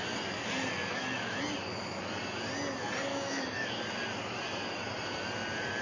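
Electric RC profile plane's Axi 2208/26 brushless outrunner motor and 9x5 propeller whining as the plane hovers nose-up, the pitch rising and falling in short swells with the throttle.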